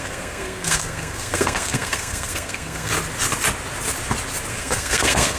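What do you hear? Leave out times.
Pigeons cooing repeatedly in the background, in short low calls. Frequent sharp clicks and knocks of items being handled at a shop counter.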